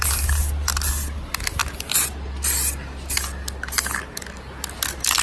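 Aerosol spray-paint can hissing as a coat of paint is sprayed on, mixed with a low rumble, cloth rubbing and knocks from a shirt sleeve against the camera's microphone.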